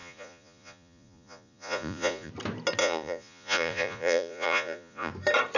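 Metal clicks and clinks of a steel floorboard bracket being handled and test-fitted on a motorcycle. A few light ticks at first, then from about two seconds in a busy run of knocks and clinks, some briefly ringing.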